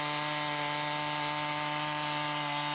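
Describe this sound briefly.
Chainsaw in a chainsaw mill running steadily under load, ripping a poplar log lengthwise into 1.5-inch boards.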